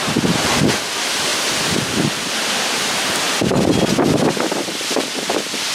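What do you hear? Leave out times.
A train running past at a distance, with its steel wheels rumbling on the rails in several uneven surges that rise and fall.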